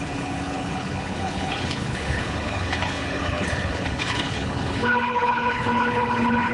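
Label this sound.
vehicle horn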